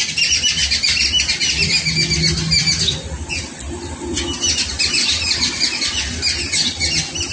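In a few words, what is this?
birds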